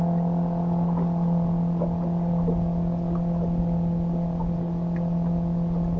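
A small electric motor on a bass boat hums steadily at one even pitch, with a few faint small ticks scattered through.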